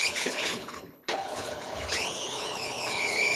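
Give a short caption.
A tracked stair-climbing machine carrying a seated person down stairs.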